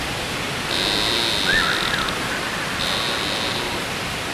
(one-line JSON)
{"title": "Tree Trail, Lost Bridge West State Recreation Area, Andrews, IN, USA - Trees creaking in the wind. Tree Trail, Lost Bridge West State Recreation Area", "date": "2020-10-17 17:15:00", "description": "Sounds heard on the Tree Trail at Lost Bridge West State Recreation Area, Andrews, IN. Recorded using a Zoom H1n recorder. Part of an Indiana Arts in the Parks Soundscape workshop sponsored by the Indiana Arts Commission and the Indiana Department of Natural Resources.", "latitude": "40.77", "longitude": "-85.64", "altitude": "256", "timezone": "America/Indiana/Indianapolis"}